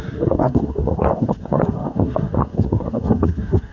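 Wind buffeting a phone's microphone outdoors, heard as an irregular run of rumbling pops and gusts.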